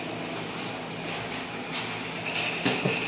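A spatula stirring a raw ground-meat mixture in a glass bowl: quiet scraping with a few light clinks against the glass.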